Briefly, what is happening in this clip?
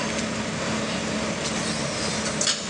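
Kobelco SK200 excavator's diesel engine running steadily with a constant low hum.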